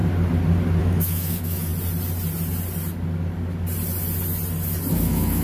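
Airbrush spraying in two hissing bursts, each about two seconds long, with a short break between them: the brush being sprayed out clean between paint colours.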